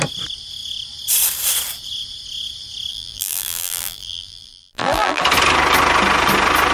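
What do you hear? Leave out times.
A small motor running steadily with a hum.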